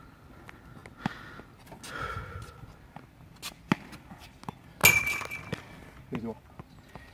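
A few sharp knocks of a ball being struck during a rushball rally, the loudest about four and a half seconds in with a brief ringing after it.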